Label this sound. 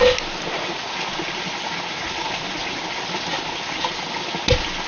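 hammer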